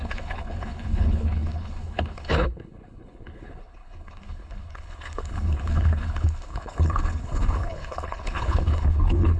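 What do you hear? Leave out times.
Underwater water noise picked up by a camera in its housing: a low, pulsing rumble of water moving around the housing, with scattered clicks and knocks.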